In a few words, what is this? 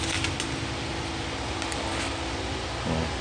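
rustling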